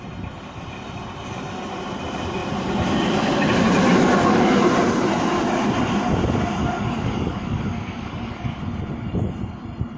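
ChME3 shunting diesel locomotive passing close by: its six-cylinder diesel engine and its wheels on the rails grow louder to a peak about three and a half to four and a half seconds in, then fade as it moves away.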